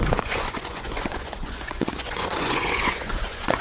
Olsztyn, Polska - Ice skating (1)
Ice skating with lavalier mics inside gloves. Zoom H4n.
Olsztyn, Poland